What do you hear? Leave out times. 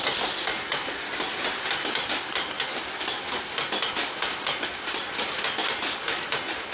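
Loaded freight wagons, high-sided open gondolas carrying coal, rolling past close by with a steady, rapid clickety-clack of wheels over rail joints over a continuous rolling rumble.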